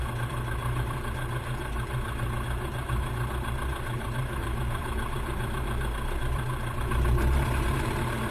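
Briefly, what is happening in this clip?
Piper J3 Cub's propeller engine idling steadily on the ground.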